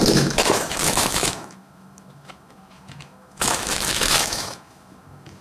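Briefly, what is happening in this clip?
Plastic shrink wrap being torn and crumpled off a trading-card box, in five short crinkly bursts.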